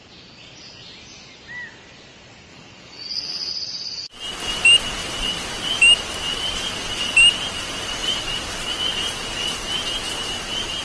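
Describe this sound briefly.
High chirps and twitters come and go, scattered and irregular.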